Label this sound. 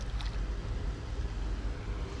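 road traffic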